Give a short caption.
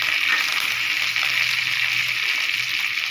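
Shallots, garlic cloves, curry leaves and green chillies sizzling steadily in hot oil in a kadai, with a fine crackle over the hiss.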